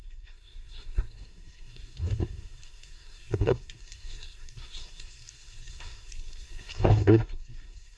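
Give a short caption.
Underwater water noise: a low, steady rumble of moving water with a faint hiss above it, broken by a few dull knocks.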